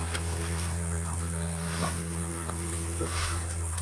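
A boat motor running steadily while trolling, a low even hum. A few small sharp clicks of a wire leader and tackle being handled come over it.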